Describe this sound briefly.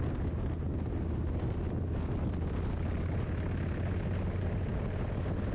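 Kawasaki VN1600 Mean Streak's V-twin engine running steadily while the motorcycle cruises along a country road, mixed with heavy wind noise on the microphone.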